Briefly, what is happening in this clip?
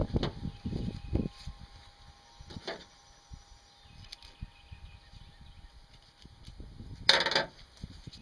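Handling sounds of a wild turkey carcass being skinned by hand.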